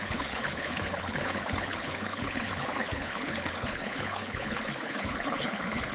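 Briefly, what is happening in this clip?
Running water: a steady, even rush like a stream or brook flowing.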